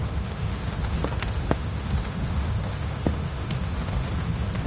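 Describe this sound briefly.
Light rain falling around the microphone.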